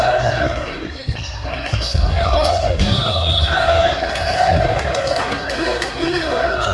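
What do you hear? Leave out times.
Echoing gym sound at a volleyball match: players and spectators talking and calling out, with a volleyball bouncing on the hardwood court and scattered sharp knocks, plus a few high squeals.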